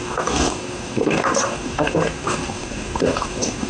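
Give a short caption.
A man gulping iced cola from a glass mug, close-miked.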